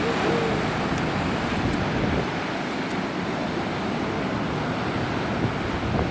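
Ocean surf breaking and washing ashore, a steady rush of noise with wind across the microphone.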